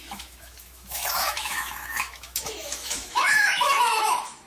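Noisy clatter and scuffling at first. Then a baby laughs in high squealing giggles, the loudest a long rising-and-falling squeal near the end.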